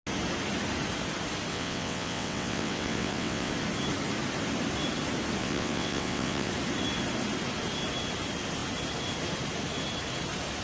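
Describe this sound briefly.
Steady machinery noise of a polypropylene melt-blown nonwoven production line running on the factory floor, an even rushing hiss over a low hum, with a faint high tone switching on and off.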